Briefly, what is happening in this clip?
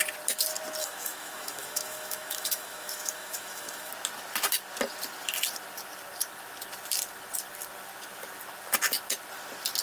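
Chef's knife cutting bell peppers on a paper-towel-covered cutting board: scattered sharp taps and crisp snaps, in short clusters, with rustling as the peppers are seeded by hand and an onion's dry skin is peeled off.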